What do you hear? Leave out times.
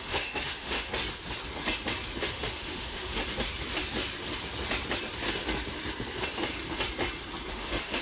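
Freight wagons of a long goods train rolling past close by (covered hoppers, a tank car and open gondola cars), their wheels clattering over rail joints in quick, continuous runs of clacks over a steady rumble of bogies on the track.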